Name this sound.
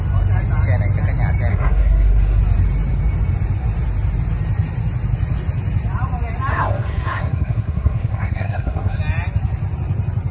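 engine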